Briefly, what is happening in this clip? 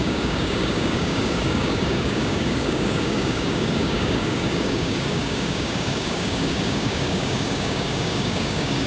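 Steady rumble of an R179 subway car's wheels and running gear, heard from inside the car as the train runs slowly along a station platform.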